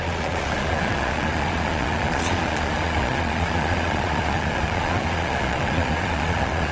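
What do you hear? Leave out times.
Continuous carbonization furnace running: a loud, steady mechanical drone from its electric motor, gear reducer and chain drive, with a low hum underneath.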